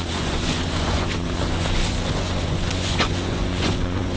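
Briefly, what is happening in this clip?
Footsteps swishing through tall dry grass, a few irregular brushes and steps, over a steady low hum that has several pitched lines.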